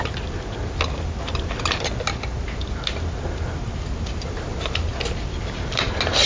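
Mostly near silence, with faint scattered clicks from handling a plastic Tecumseh recoil starter as its pull rope is threaded through the housing. About five and a half seconds in comes a quick run of sharper clicks and scrapes of the rope and plastic parts being handled.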